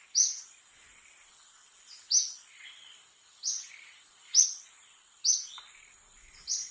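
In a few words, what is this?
bird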